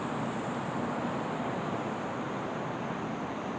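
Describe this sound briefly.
Steady background din of a busy shopping mall: an even rushing noise with no distinct voices or events standing out.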